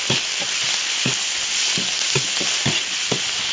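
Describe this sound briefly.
Beef with ginger and garlic sizzling in an iron wok as it is stir-fried, a spatula knocking and scraping against the wok again and again.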